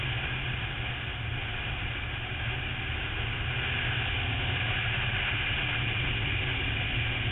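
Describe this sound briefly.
Motorcycle riding at speed, heard from on board.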